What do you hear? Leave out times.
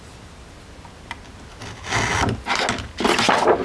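Paper being rubbed and slid by hand across a glass craft mat while a glued paper pocket flap is pressed down.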